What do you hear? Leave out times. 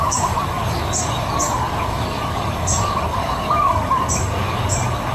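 Birds calling outdoors: many short chirping notes repeating throughout.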